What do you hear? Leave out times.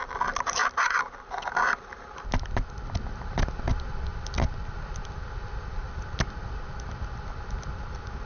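Wind rumbling on the microphone.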